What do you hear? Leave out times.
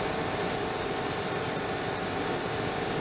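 Trumpf L2530 4 kW laser cutting machine running while it cuts sheet metal: a loud, steady hum with a hiss over it and a few steady tones.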